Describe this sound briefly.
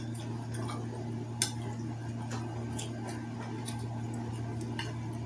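Spoons and forks clinking and scraping against bowls as people eat noodles, with a few short slurps, over a steady low hum.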